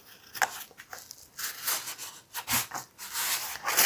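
Soft, short rustles and scrapes of thick textured wallpaper handled and folded by hand on a cutting mat.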